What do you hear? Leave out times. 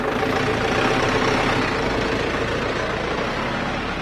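A motor vehicle running close by, a steady loud rush of engine and road noise.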